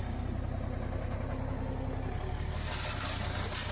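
Mitsubishi Fuso truck's diesel engine running steadily under load as the loaded tipper pulls through mud. About three seconds in, a hissing noise rises over the engine.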